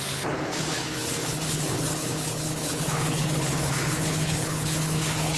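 Wooden car body being rubbed down by hand with a pad, quick repeated strokes over the wood surface, over a steady low hum.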